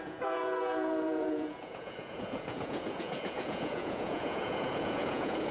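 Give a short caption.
A railroad crossing bell rings steadily while a locomotive's air horn sounds a chord.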